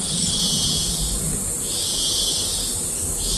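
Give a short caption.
Tropical rainforest insect chorus.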